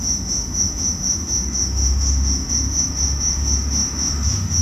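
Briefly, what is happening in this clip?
Insects chirring steadily in a high-pitched, rapidly pulsing drone.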